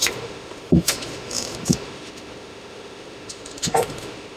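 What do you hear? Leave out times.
Blue painter's tape being handled and pressed along a wooden plank: scattered light taps and knocks.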